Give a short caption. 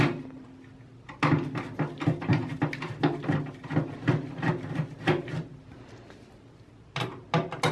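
Phillips screwdriver backing out motherboard screws from a server's steel chassis.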